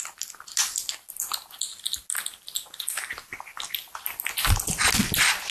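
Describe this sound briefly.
A kitten eating wet food from a ceramic bowl: a quick, irregular run of small wet chewing and licking clicks.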